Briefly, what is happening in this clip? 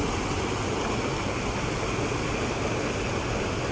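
A river flowing over rocks.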